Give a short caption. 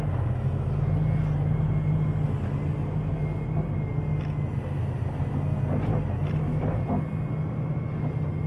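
Volvo wheeled excavator working: its diesel engine runs steadily under load with a thin steady high whine over it, and the bucket digging into the soil gives a few short knocks and clanks.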